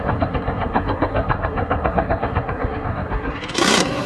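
Small engine of a motorcycle-style power weeder running with a fast, even chugging while its rear rotavator tills the soil. Near the end there is a short louder burst, followed by a steadier engine note.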